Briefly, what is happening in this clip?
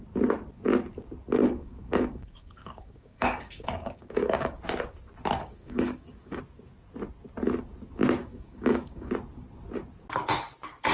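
Chalk being bitten and chewed close to the microphone: a steady run of gritty crunches and sharp clicks as the chalk breaks between the teeth.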